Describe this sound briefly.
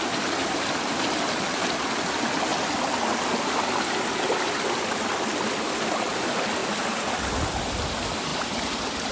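Small mountain stream cascading over granite boulders.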